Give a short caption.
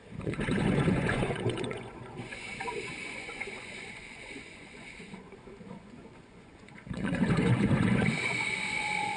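Scuba diver breathing through a regulator, heard through an underwater camera housing.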